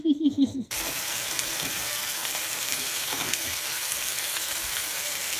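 A baby's short run of vocal sounds falling in pitch cuts off about half a second in, and a steady hiss of steam takes over.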